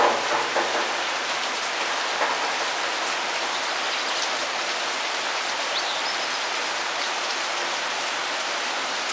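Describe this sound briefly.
Steady rain falling, an even hiss.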